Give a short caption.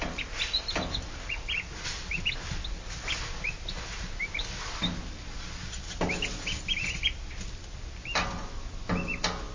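Baby chicks and other young poultry peeping in short, high chirps dotted throughout.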